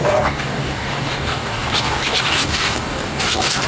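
Fabric and nylon rustling and scraping as a flashlight is pushed into the elastic loop of a cloth EDC organiser pouch, in a few short bursts in the second half.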